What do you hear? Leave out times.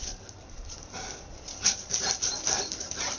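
Two Saint Bernards, an adult and a puppy, playing rough on stone paving: rapid, irregular clicking and scuffling of their claws and paws as they scramble about.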